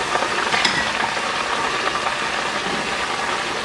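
Food frying on an electric stovetop: a steady sizzle of hot fat, with a light tap just under a second in.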